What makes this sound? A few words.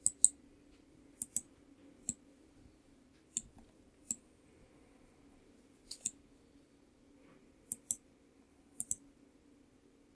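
computer mouse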